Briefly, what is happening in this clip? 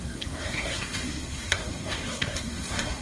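Light, irregular clicks and ticks of bolts and washers being fitted and turned by hand into a round metal mounting plate on a wicker recliner.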